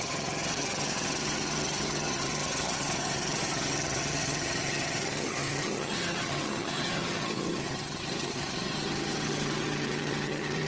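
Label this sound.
motorcycle engine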